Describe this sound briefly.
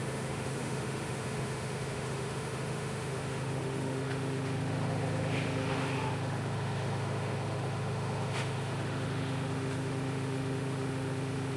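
Steady electrical buzz from a high-voltage Lichtenberg wood-burning rig as current arcs through the wood and burns the fractal pattern. One sharp snap comes late on.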